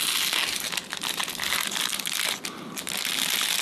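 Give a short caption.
Thin plastic film wrapper of an onigiri crinkling and tearing as it is pulled open by its tear strip and peeled off the rice ball, with irregular crackles throughout.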